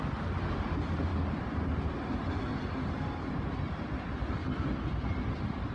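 Steady outdoor city noise: a low rumble of rail and road traffic.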